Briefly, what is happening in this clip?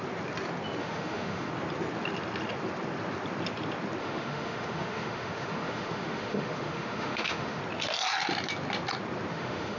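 Food sizzling steadily in a skillet on a camp burner.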